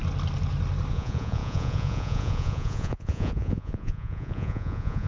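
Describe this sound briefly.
Lifted diesel pickup truck driving along a muddy trail: a steady, low engine rumble with its tyres working through mud and slush.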